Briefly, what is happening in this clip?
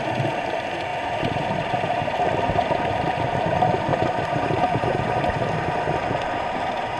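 Muffled underwater water noise picked up by a submerged camera.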